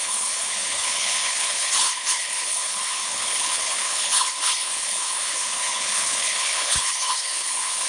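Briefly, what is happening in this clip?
A circular saw runs steadily, cutting wooden strips.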